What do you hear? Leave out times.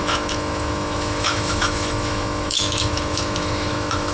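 Steel clutch parts of a Simson S51 engine clicking and clinking as they are handled and fitted together by hand.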